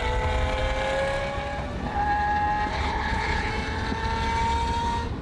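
Lamborghini Aventador SVJ's V12 with a Gintani F1 exhaust running hard, its note climbing slowly in pitch, then dropping sharply near the end. A heavy low rumble lies under it throughout.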